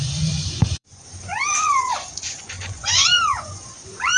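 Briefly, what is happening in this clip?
Kitten mewing repeatedly.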